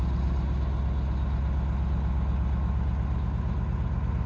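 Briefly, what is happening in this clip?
1986 International S1700 dump truck's 9.0-litre six-cylinder diesel running.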